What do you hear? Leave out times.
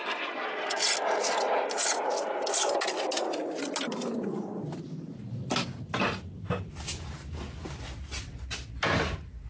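Irregular clicks, taps and knocks of hands working on a melamine cabinet box: plastic leveler legs being fitted to its bottom panel and screws being handled.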